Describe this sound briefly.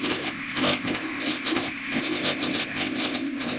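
Homemade FDM 3D printer running a print. Its stepper motors buzz and whine at constantly shifting pitches as the print head moves back and forth, with frequent small ticks.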